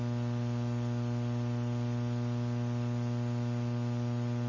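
Steady mains hum on the audio line, a low buzz of many even tones with a faint hiss, unchanging throughout.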